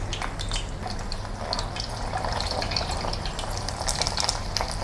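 Beancurd-skin pork rolls deep-frying in oil at medium heat: a steady sizzle of bubbling oil with many small crackles and pops.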